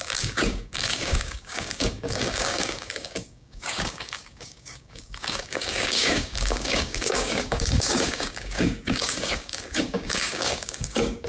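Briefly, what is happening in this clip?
Hands squishing, stretching and pressing glossy slime mixed with foam beads, giving a dense stream of sticky crackling and popping clicks.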